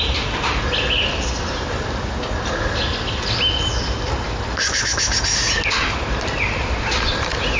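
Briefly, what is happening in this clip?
Small birds chirping.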